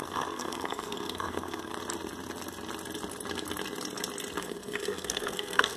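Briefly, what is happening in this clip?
Hot cinnamon tea poured from a pot into a Melitta coffee filter cone, the liquid splashing and trickling steadily through the filter into the container below.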